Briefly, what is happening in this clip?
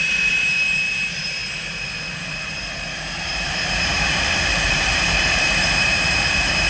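Motorlet M701C-500 centrifugal-flow turbojet running steadily on a test stand: a high steady whine over the rush of the exhaust.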